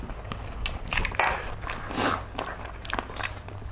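Close-up eating sounds: chicken feet bitten and chewed by hand, many short crackly clicks with a couple of longer noisy smacks.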